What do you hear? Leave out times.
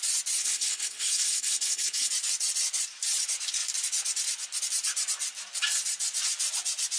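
Steady hiss of paint being sprayed onto the toy's metal parts, with scattered small ticks.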